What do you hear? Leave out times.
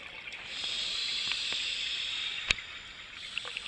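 Scuba regulator breathing underwater.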